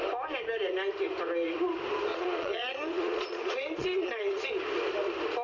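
Only speech: a woman talking into a handheld microphone.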